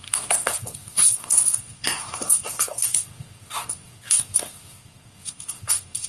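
Old wire fox terrier eating dry kibble from a steel bowl: irregular clusters of crisp crunching and chewing with short pauses between them.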